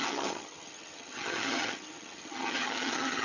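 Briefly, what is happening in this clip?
Toy RC Porsche car's small electric drive motor and gears whirring in three bursts as it drives on a wooden floor, with a steady low hum under the whir.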